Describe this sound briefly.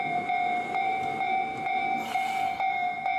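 Railway level-crossing alarm ringing steadily in a fast even rhythm.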